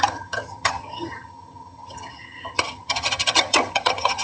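Soldering iron tip scraping and tapping against the metal terminal of an RCA jack on a circuit board, to clean the metal so solder will stick. A few isolated clicks at first, then a quick run of sharp metallic ticks near the end.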